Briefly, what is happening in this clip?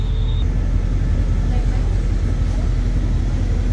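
Steady low rumble of a diesel passenger train idling at the platform.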